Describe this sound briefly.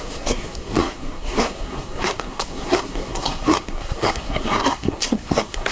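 Shaved ice being bitten and chewed close to the microphone: a dense, continuous crunching and crackling of many small bites, with a metal spoon scraping ice in a plastic tub now and then.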